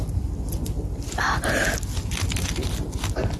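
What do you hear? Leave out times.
Wet mud squelching, with small twigs crackling, as a plastic toy dog figure is pushed and pulled through it by hand.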